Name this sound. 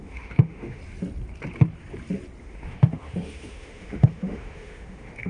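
dragon boat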